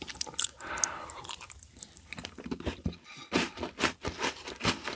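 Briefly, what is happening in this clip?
Close-miked chewing of matcha desserts eaten by the spoonful: a dense run of wet mouth clicks, smacks and crunches, with a few short pauses between mouthfuls.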